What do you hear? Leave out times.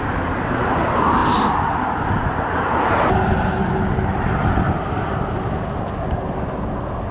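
Road traffic noise.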